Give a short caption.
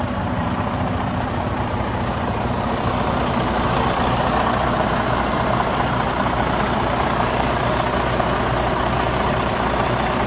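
2012 Freightliner Cascadia tractor's diesel engine idling steadily, heard close up at the open engine bay.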